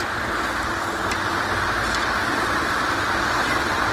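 Steady frying hiss from onions and spices cooking in an aluminium pot over the stove flame, with a few faint scrapes of the metal ladle stirring them.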